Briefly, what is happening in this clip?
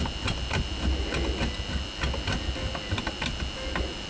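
Hand tools clicking and tapping against a washing machine motor's metal mounting bracket: irregular sharp clicks.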